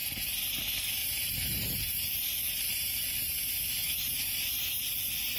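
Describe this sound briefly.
Small gaseous-oxygen and PMMA (acrylic) hybrid rocket engine with a converging-diverging de Laval nozzle firing.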